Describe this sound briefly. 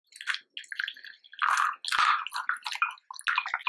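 Hot water poured in a thin stream into a ceramic mug of instant coffee granules while a wooden spoon stirs: irregular splashing and trickling.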